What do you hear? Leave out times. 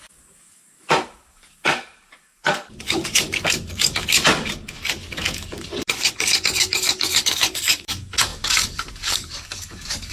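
Hand-tool work on a building site.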